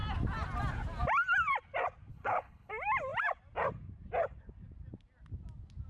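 A dog giving a run of six high-pitched yips and barks over about three seconds. Two of them are drawn out into yelps that rise and fall in pitch.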